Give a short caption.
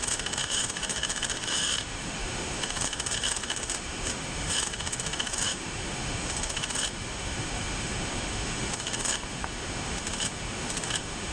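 Film projector running, a dense rapid mechanical clatter over a steady hiss as the home-movie reel plays out to a blank screen.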